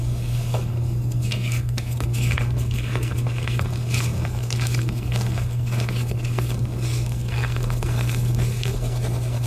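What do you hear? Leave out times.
Reformed gym chalk chunks crackling and crunching in a metal mesh sieve.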